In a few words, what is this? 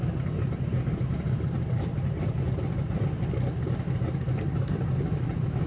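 car engine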